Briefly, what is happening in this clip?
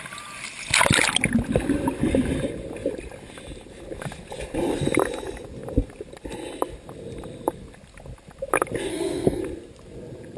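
Shallow surf heard with the camera at and under the water's surface.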